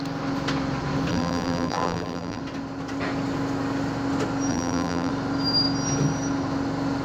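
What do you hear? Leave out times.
Interior of an Iveco Socimi 8820 trolleybus: a steady electric hum with a few knocks and rattles.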